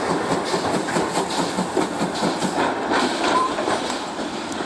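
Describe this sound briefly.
Wagons of a slow goods train rolling past, their wheels clicking over the rail joints in a quick, steady rhythm.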